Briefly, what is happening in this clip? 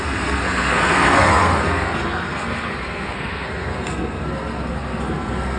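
Road traffic running past.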